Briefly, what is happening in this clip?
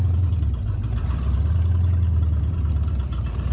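Ford Explorer's V8 engine running as the SUV is driven slowly on its front wheels only, with the rear axle removed, its engine note rising and falling several times.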